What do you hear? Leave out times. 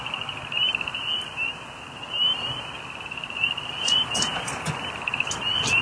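Night chorus of frogs: a dense, continuous run of short, high-pitched calls, all at about the same pitch.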